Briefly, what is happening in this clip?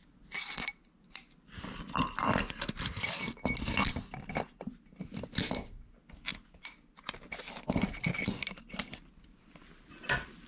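Steel washers and a steel pipe axle clinking and knocking irregularly as caster wheels and washers are handled and slid onto the axle by hand; many of the clinks ring briefly.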